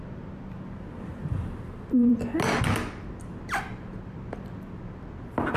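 Makeup brushes and small hard cosmetic containers clicking and clattering on a tabletop as they are set down and picked up, in a few short clusters of knocks.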